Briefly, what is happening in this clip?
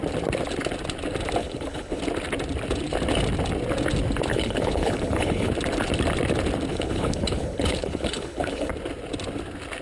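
Mountain bike rolling over a rocky trail: steady tyre and drivetrain rattle with irregular sharp knocks as the bike clatters over stones.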